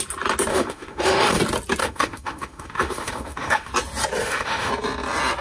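Handling noise from a cardboard doll box moved close to the microphone: an irregular run of scrapes, rustles and small knocks.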